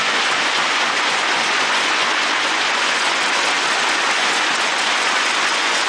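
Large arena crowd applauding, a dense steady clapping that holds at one level throughout.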